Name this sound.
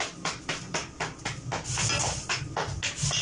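cooking pot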